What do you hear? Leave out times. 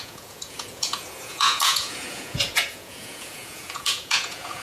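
Hands handling a plastic remote-control toy mouse and its controller on a tabletop while fitting AA batteries: scattered plastic clicks, taps and small rattles.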